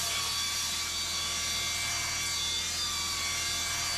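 A drill-driven round scrub brush spinning on a cloth car seat, its motor giving a steady whine over a low hum, the pitch dipping slightly now and then as the brush is pressed into the fabric.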